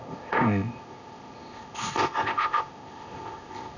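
Knife cutting a tomato on a cutting board. There is one sharp knock of the blade on the board about half a second in, then a short run of scraping, rasping strokes around two seconds in.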